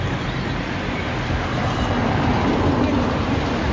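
Steady street traffic noise with vehicle engines rumbling, and faint voices mixed in.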